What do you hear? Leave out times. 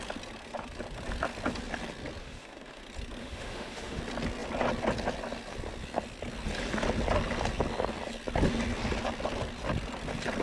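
Mountain bike riding down a dirt forest trail: tyres rolling and crunching over soil and roots, with a constant clatter of small knocks from the chain and frame over bumps.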